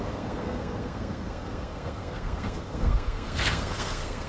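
Wind buffeting the microphone: a steady low rumble, with a thump about three seconds in and a brief hiss just after.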